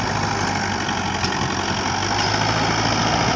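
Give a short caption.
Mahindra 575 tractor's diesel engine running steadily under load as it pulls a 7-foot Shaktimaan rotavator churning through dry soil.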